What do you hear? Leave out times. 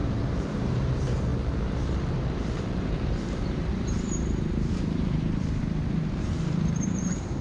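Steady low rumble of motor vehicle engines and road traffic.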